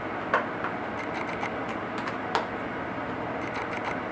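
A few light plastic clicks and taps from a Toshiba laptop keyboard as it is pried up and unclipped from its frame, the sharpest about two and a half seconds in, over a steady hiss.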